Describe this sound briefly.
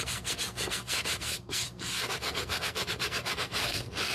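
Stiff-bristle brush scrubbing the rubber tread sole of a leather loafer with foaming cleaner: rapid, continuous scratchy back-and-forth strokes.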